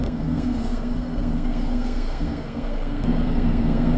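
Bethlehem Stacks I glassblowing bench torch burning with a steady rush as its flame is turned from a soft yellow gas flame to a sharp blue oxygen flame. The sound dips briefly a little before three seconds in, then comes back slightly stronger.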